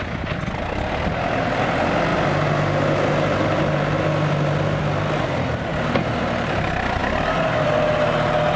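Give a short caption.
CLAAS Talos 240 tractor's diesel engine running steadily under load as it pushes soil with a front blade and drags a disc harrow.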